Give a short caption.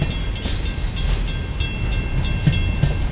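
Freight train of tank cars and covered hoppers rolling past.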